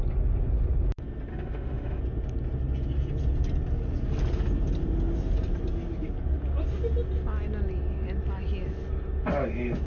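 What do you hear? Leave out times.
Steady low rumble of a double-decker coach on the move, heard inside the upper-deck cabin.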